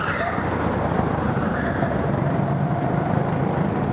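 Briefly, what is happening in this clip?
Go-kart running hard round an indoor track, its motor note rising and falling with speed over constant wind rush on a helmet-mounted camera.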